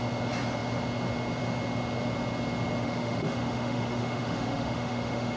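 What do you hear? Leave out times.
Steady room tone: a low electrical hum and a faint high, even whine, with a couple of faint ticks.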